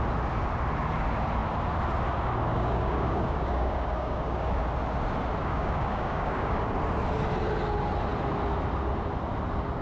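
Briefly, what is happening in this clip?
Steady multi-lane motorway traffic, a continuous noise of tyres and engines from many cars, trucks and buses.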